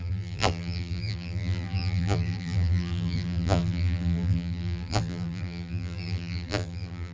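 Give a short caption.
Hand hoe chopping into dry, clumpy soil.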